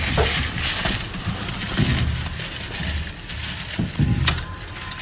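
Dry palm-frond kindling rustling and snapping as it is handled and pushed into a wood fire under a large cooking pot, with a few sharp snaps and a low rumble that comes and goes.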